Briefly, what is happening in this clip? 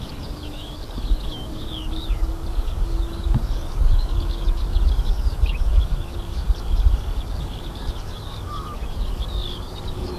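Many small birds chirping rapidly and continuously over open grassland.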